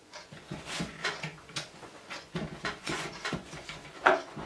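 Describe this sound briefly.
Hand-operated cigar-rolling machine's metal roller frame being slid back and forth over its rolling apron.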